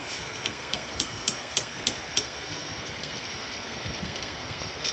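Small metal lathe running steadily, with a quick run of about seven sharp metallic clicks in the first half (about four a second) and one more click near the end.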